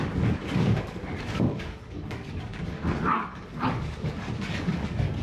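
Siberian husky puppies playing with an adult husky: short dog yips and play noises, with one brief higher-pitched yelp about two and a half seconds in. Scattered clicks and scuffles of paws run over the hard floor.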